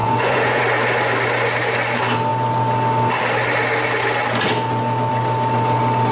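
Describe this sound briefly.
Drill press running steadily as a half-inch bit bores through mild steel bar, a motor hum with a mid-pitched whine.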